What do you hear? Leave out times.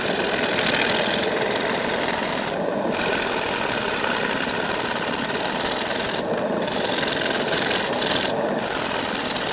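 Turning tool cutting into a spinning wooden disc on a wood lathe.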